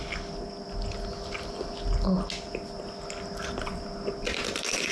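A crisp bite into a chunk of raw cucumber, a quick cluster of crunching cracks about four and a half seconds in.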